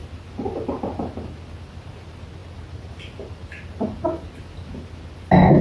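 Pet hens clucking softly in a quick run of short clucks about a second in, with a few fainter clucks or small noises later. A single loud knock comes just before the end.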